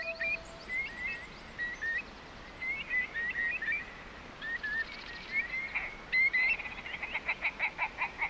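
Frogs calling: many short chirps overlapping, with a rapid pulsed call of about five pulses a second in the second half.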